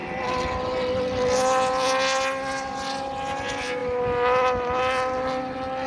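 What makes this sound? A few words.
race car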